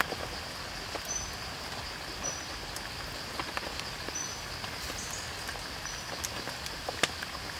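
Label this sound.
insects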